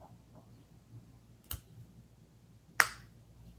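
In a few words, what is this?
clicks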